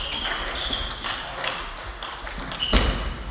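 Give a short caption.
Table tennis rally: the ball clicks sharply off bats and table in quick succession.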